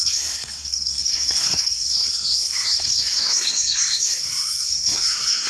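Outdoor birdsong: many short chirps sliding up and down, over a steady, fast-pulsing high-pitched insect trill. A few soft ticks are scattered through it.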